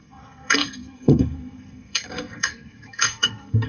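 Irregular small metal clicks and taps, about six in all, as the round cover at the end of a Singer 18-22 sewing machine's free arm is handled and fitted.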